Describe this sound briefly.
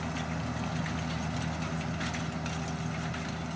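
Fendt Vario 820 tractor's diesel engine running steadily under load as it pulls a maize drill, over a busy clatter of small ticks and knocks.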